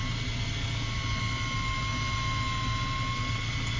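Boat engine idling steadily: a constant low hum with a thin, even whine above it.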